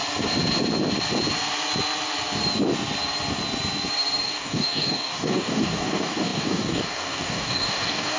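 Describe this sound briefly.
Heavy X8 coaxial multirotor's electric motors and propellers humming as it hovers, holding its position in loiter mode, the pitch wavering slowly as the motors correct against the wind.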